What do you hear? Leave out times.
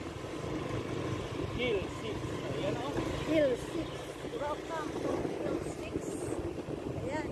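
Small motorcycle engine running steadily under way, a continuous low rumble, with people's voices talking over it at times.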